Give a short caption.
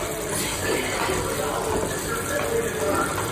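Egg masala curry simmering in a pan, the sauce bubbling with small pops.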